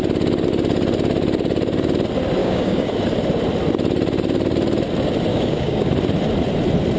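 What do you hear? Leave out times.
Rental go-kart engine heard from on board, revving up and down as the kart laps the track.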